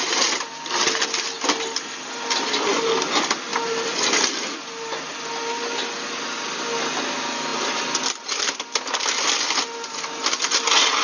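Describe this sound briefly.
Scrap-handling excavator's grapple crushing and tearing the sheet metal of a car's front end: frequent crunches, cracks and scrapes of bending metal over a steady tone from the machine.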